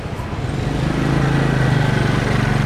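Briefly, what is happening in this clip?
A motor vehicle passing by.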